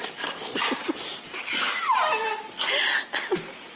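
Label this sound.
dog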